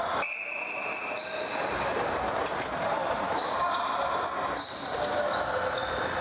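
Box lacrosse game sounds echoing in an arena: the ball bouncing and knocking against sticks and boards, with players calling out.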